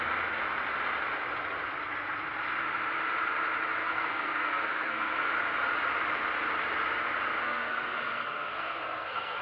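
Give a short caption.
John Deere 7530's six-cylinder diesel engine running steadily as the tractor pulls a seed drill, heard as an even, hissy drone with little bass.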